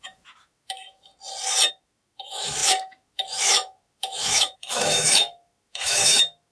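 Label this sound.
metal file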